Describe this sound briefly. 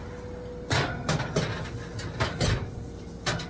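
Oven door opening and a metal angel food cake pan being set onto the wire oven rack.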